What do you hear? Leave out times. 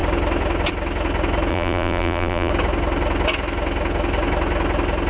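Mahindra 415 DI tractor's diesel engine running steadily with a low, even throb.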